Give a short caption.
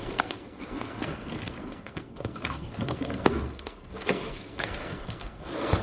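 Large cardboard TV box being opened by hand: packing tape slit along the top and the cardboard flaps pulled apart, making irregular clicks, scrapes and rustles.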